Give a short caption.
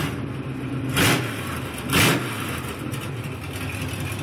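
1974 Chevrolet C10 pickup's engine idling with a steady pulse through open exhaust headers, sounding nasty.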